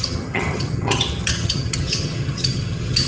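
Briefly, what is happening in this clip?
Small metal spoon clinking and scraping against a small glass bowl as garlic paste is scraped out, a series of irregular light taps, over a faint steady low hum.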